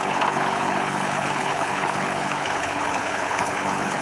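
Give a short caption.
Electric vibrating motor on a homemade compost sifter running steadily, shaking the wire-mesh screen in its wooden frame with a constant hum.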